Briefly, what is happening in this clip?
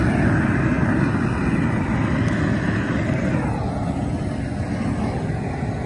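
Handheld gas blowtorch burning steadily with a continuous rushing flame, singeing the hair off a goat carcass.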